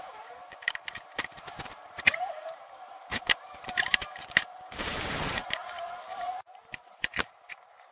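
Wooden pieces handled and set down on a wooden workbench: scattered clicks and knocks, with a short rushing burst of noise about five seconds in.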